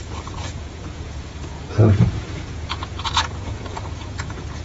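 Mostly near silence with faint small clicks and taps as the Speedseal cover plate and its thumb screws are fitted by hand to a marine diesel's raw-water impeller pump, and one louder dull thump about one and a half seconds in.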